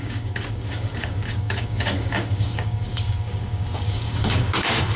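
Light clicks and ticks of a small Phillips screwdriver working the handle screw out of a plastic moulded case circuit breaker, with a few louder clacks of parts being handled near the end.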